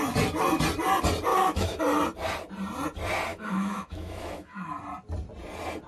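Injured jaguar snarling and growling in rough bursts, loudest in a sharp snarl right at the start, then in shorter, quieter growls over the following seconds.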